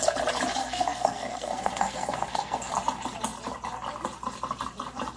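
PegLyte bowel-prep solution poured in a steady stream from its plastic jug into a tall drinking glass. The pitch of the filling sound rises as the glass fills, and the pour grows quieter near the end.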